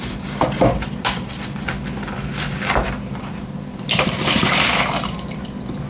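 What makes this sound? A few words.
liquid pouring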